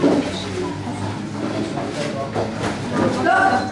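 Voices talking in a large gym hall, with a brief loud high-pitched sound about three and a half seconds in.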